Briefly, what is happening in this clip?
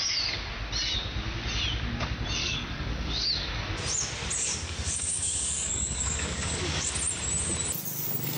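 Infant long-tailed macaque screaming.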